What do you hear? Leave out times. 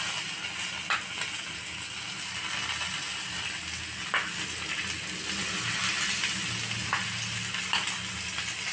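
Butter sizzling on a hot tawa as bread sandwiches fry in it.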